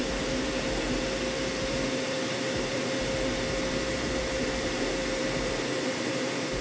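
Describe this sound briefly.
CNC machining-center spindle running an OSG AT-2 carbide thread mill into solid hardened SKD11 tool steel (60 HRC), with air-blow coolant hissing steadily over the cut. A steady tone sits under the hiss throughout.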